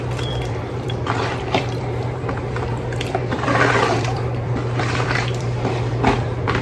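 Raw peeled shrimp being pushed off a plastic cutting board and plopping and splashing into a pot of boiling seasoned water, with a busier run of splashes about four seconds in, over a steady low hum.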